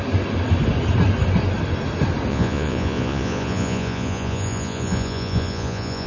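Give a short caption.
A Czech Railways passenger train with class 362 electric locomotive 362-017-6 pulls into the station, its coaches rolling past close by with a heavy rumble.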